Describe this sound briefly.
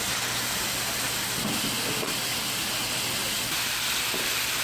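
Pork offal sizzling as it grills: a steady hiss with occasional sharp clicks and pops. The hiss abruptly gets louder and quieter several times.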